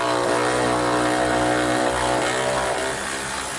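Cordless electric ratchet with a 13 mm socket running steadily as it spins a bolt out of a bumper bracket.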